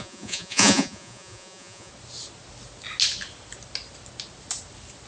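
A few light plastic clicks and taps of felt-tip markers being handled and picked up, the sharpest about a second in.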